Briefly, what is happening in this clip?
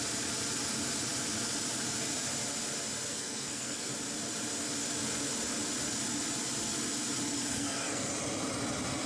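MSR MicroRocket canister stove burning at full flame, a steady rushing hiss of the gas burner.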